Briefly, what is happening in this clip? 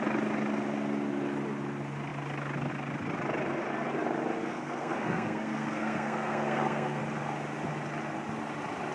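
Rescue helicopter flying low overhead, its rotor and engine running steadily.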